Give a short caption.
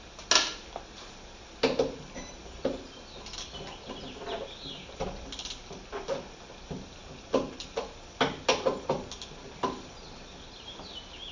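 Hand-held hex-bit driver working at the rear hatch-hinge screws of a 1973 Volkswagen bus: irregular clicks and knocks of the tool and bit against the metal screws, which strip.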